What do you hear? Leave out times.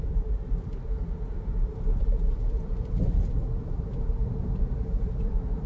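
A car driving at speed: a steady, heavy road rumble with a faint steady hum above it.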